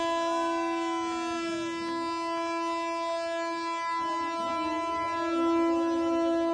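Vande Bharat train's horn sounding one long, steady blast at a single pitch, held for about eight seconds with a brief dip about three and a half seconds in.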